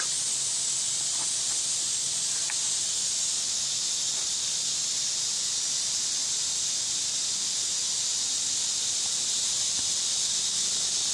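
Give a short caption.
Steady high-pitched drone of late-summer insects in the woods.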